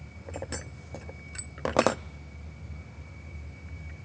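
Small filler-valve parts clinking and tapping as they are handled and set down on a tray. A few light clicks come in the first two seconds, with the loudest clink about two seconds in.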